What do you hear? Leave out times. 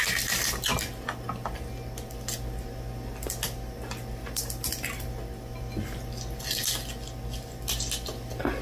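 Close-miked eating.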